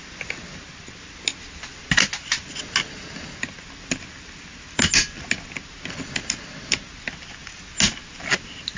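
Small metallic clicks and ticks of needle-nose pliers pressing a spring clip onto a roller chain's connecting link. There are three sharper clicks about three seconds apart, the middle one loudest, with faint ticks between.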